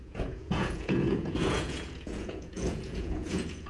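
Irregular footsteps and scuffs on loose gravel and rubble over a concrete floor, with a few soft thuds as the player moves about.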